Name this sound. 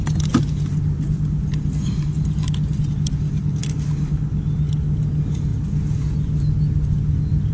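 lip grip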